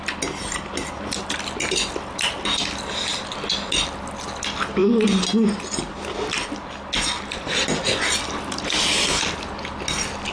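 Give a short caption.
Metal forks clinking and scraping on plates as two people eat ramen noodles, with a few hissy noodle slurps.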